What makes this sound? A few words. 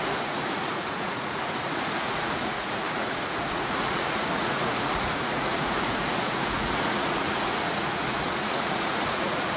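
rain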